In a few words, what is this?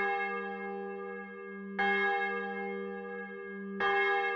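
church bell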